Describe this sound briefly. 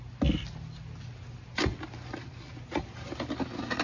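A long-handled digging tool striking and prying in wet, stony soil around a wooden post.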